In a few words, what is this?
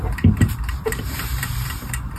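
alarm clock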